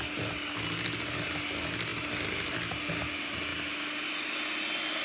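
Hamilton Beach electric hand mixer running steadily, its beaters whirring through thick sweet potato pie filling in a ceramic bowl.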